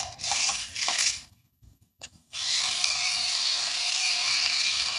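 Small electric motor of a Hot Wheels High Jump Stunt Truck R/C toy running as it is driven over dirt: a few short bursts, a brief silence about two seconds in, then a steady whine.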